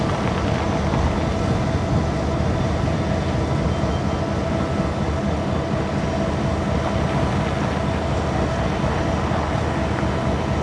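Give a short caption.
EMD 645 diesel engines of Bessemer & Lake Erie SD38AC locomotives running, a steady low engine sound with a steady whine over it. A few sharp clicks stand out along the way.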